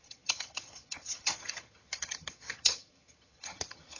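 Plastic packaging crinkling and clicking as small merchandise items are handled: an irregular run of short crackles, the sharpest a little under three seconds in.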